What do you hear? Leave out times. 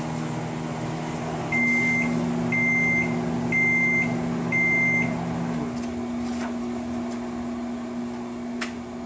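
Microwave oven running with a steady hum.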